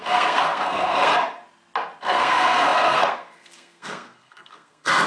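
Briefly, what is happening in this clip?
A hand file rasping across the steel teeth of an old Sorby dovetail saw held in a wooden saw vice, resharpening the teeth. Three longer strokes come first.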